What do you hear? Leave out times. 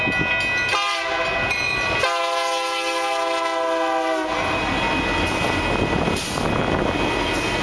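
Union Pacific double-stack intermodal freight train led by EMD SD70M diesel locomotives, approaching with its diesels running and wheels on the rails.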